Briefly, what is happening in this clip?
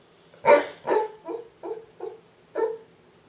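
A Boxer dog woofing in its sleep while dreaming.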